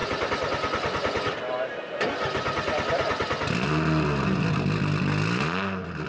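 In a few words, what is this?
car engine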